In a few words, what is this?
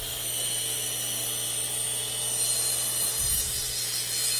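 table saw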